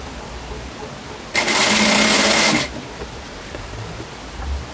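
Industrial straight-stitch sewing machine running in one burst of just over a second about one and a half seconds in, stitching along a folded fabric strip, then starting another run right at the end.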